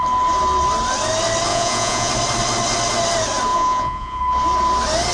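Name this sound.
electric motor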